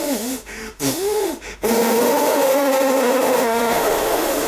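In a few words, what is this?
fart noise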